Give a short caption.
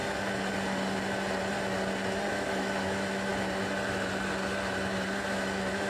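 Countertop blender running at high speed, chopping pineapple peels and ginger in water.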